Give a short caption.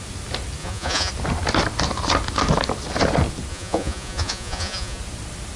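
Plastic LEGO bricks being handled, sorted and pressed together: irregular clusters of small clicks and clatter.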